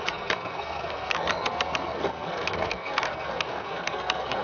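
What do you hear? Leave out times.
Electric motor and gear drivetrain of an Axial SCX10 radio-controlled crawler whining, the pitch rising and falling with throttle, heard close up from a camera mounted on the truck. Under it is the noise of the tyres churning crusty snow.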